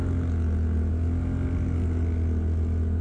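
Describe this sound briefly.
Vehicle engine pulling away.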